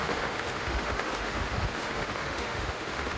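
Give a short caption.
Steady heavy rain falling on a flooded rice paddy: a dense, even hiss with scattered individual drop ticks.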